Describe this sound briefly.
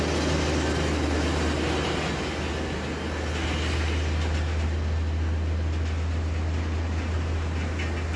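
Road vehicle engines.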